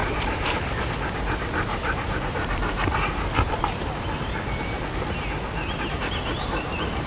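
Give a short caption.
A dog panting rapidly and steadily while it walks at heel.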